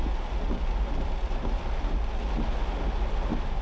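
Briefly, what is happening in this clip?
Heavy rain pelting a moving car, heard from inside the cabin as a dense steady patter over a constant deep rumble.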